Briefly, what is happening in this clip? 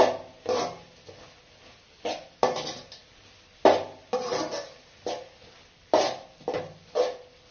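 Steel ladle stirring and scraping onions, tomatoes and spice powders in an aluminium kadai.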